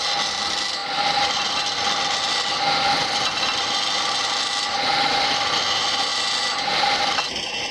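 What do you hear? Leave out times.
Wood lathe spinning a long wooden blank while a skew chisel cuts along it.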